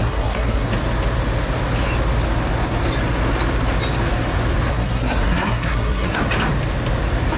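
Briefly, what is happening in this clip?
Large crawler excavator's diesel engine running steadily.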